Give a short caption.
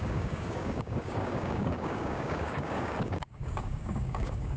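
Wind rushing over the microphone with road and engine noise from a moving vehicle.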